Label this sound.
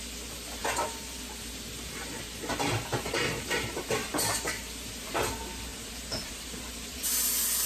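kitchen utensils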